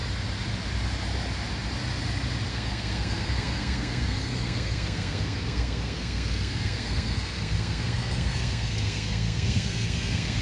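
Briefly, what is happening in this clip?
Wind buffeting the microphone.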